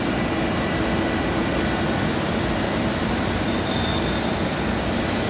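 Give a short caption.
Caterpillar 320DL excavator's diesel engine running steadily under working load, a constant droning hum with no breaks.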